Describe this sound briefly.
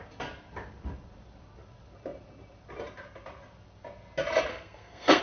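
Kitchenware clattering: a scattered series of knocks and clinks of pots, pans or utensils being handled.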